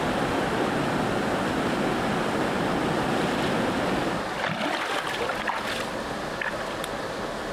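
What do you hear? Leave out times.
Steady rush of a flowing river over rocks.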